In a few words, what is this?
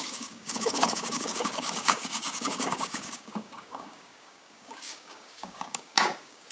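brush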